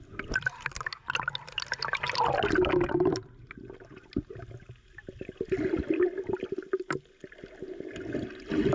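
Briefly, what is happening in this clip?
Water gurgling and sloshing, heard muffled through a GoPro Hero 9 held underwater, in uneven surges over a steady low hum.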